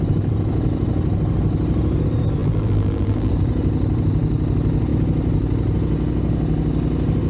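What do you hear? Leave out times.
Motorcycle engine running steadily under way, heard from on board.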